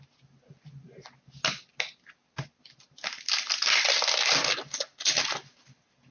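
A foil trading-card pack being torn open and its wrapper crinkled, loudest for about a second and a half midway, with lighter rustles and clicks of handling before and after.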